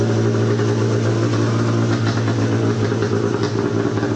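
Engine of a 100 hp engine-swapped John Deere Gator UTV idling steadily and loudly through a freshly chopped shorty exhaust.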